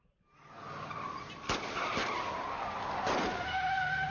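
Car tyres skidding and squealing over engine noise in a drama soundtrack, swelling up from near silence about half a second in. A few sharp cracks come in the middle, and a steady squeal near the end.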